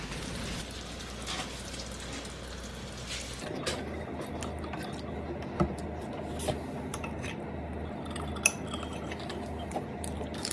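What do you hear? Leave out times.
Kitchen cooking sounds: scattered light clinks and knocks of utensils against dishes and cookware over a faint steady background.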